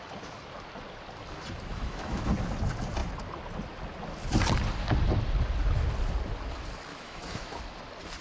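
Small river's rushing water, with low rumbles that swell around the middle and a single sharp knock about four and a half seconds in.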